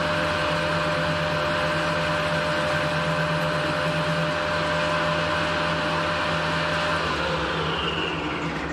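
Metal lathe running steadily with a cast hand wheel spinning in its chuck. About 7 s in it is switched off, and the pitch falls as the chuck spins down.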